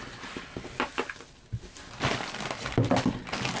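Plastic bags of paper and ribbon craft embellishments rustling and crinkling as they are handled, with a few sharp clicks and knocks. The rustling is fuller and louder in the second half, with the loudest knock about three seconds in.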